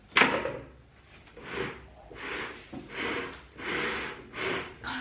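A woman breathing hard in a run of short, heavy huffs, about one every 0.7 seconds, straining at a very heavy pot.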